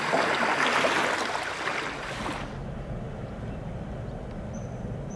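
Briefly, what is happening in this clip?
Small waves washing onto a sandy shore in uneven surges.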